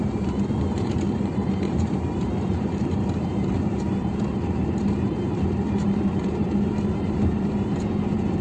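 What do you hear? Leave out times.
Scania truck's engine and road noise heard inside the cab while driving: a steady drone with a constant low hum.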